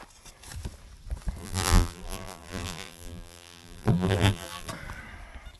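Crunching and rustling of footsteps and tool handling on dry, grassy ground, with two louder crunches about one and a half and three and a half seconds in.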